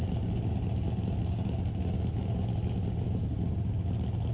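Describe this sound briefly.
Drag car's engine running steadily.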